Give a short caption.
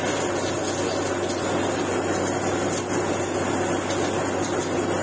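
Truck-mounted borewell drilling rig running steadily: its engine and air drilling make a loud, unbroken mechanical drone with a deep steady hum, as the bit drills into the ground.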